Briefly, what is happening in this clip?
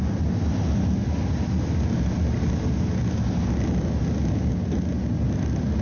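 A coupled pair of Tatra T3 (MTTCh) trams running along the track between stops, heard from aboard: a steady low rumble of the running tram on the rails.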